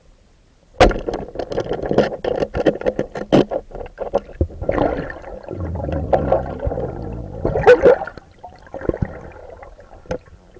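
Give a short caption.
Water gurgling and sloshing, recorded underwater, with scattered knocks.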